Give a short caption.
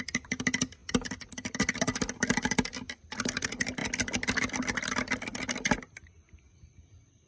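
Metal teaspoon stirring ice and juice in a drinking glass, a fast run of clinks against the glass.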